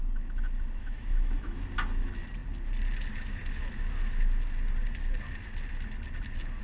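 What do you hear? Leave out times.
Vehicle driving slowly over a rough dirt bush track: a steady low rumble of engine and tyres, rising and falling as it bumps along.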